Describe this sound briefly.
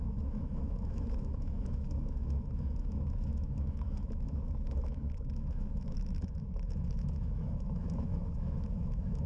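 Cyclocross bike being ridden over rough off-road ground: a steady, loud low rumble of tyres and wind on the microphone, with frequent small rattles and knocks from the bike.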